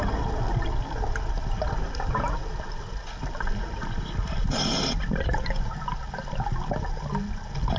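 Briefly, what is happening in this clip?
Scuba diver breathing underwater through a regulator.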